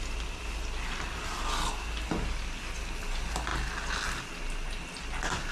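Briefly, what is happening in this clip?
Food frying in hot oil in a pan, sizzling steadily with swelling hisses.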